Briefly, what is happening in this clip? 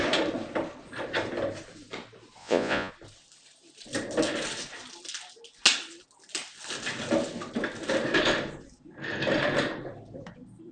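A few faint handling noises and sharp clicks.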